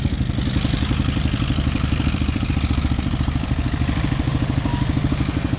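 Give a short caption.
Eight-wheeled amphibious ATV's engine running steadily while its tyres paddle and churn through pond water.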